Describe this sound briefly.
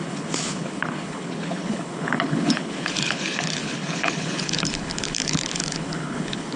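Spinning reel being cranked to wind in a small hooked fish.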